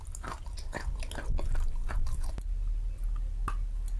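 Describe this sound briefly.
Close-miked biting and chewing of chalk bars coated in clay paste: many crisp, irregular crunches as the chalk breaks and is ground between the teeth, over a steady low hum.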